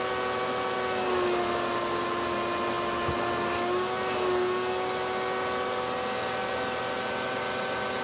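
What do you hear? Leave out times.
Wet/dry shop vacuum running with a steady motor whine while its hose nozzle sucks at a chiffon gown skirt.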